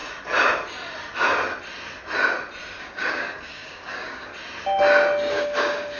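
A woman breathing heavily in loud, rhythmic breaths, about one a second. About five seconds in, a steady tone comes in: a short higher note, then a lower one held.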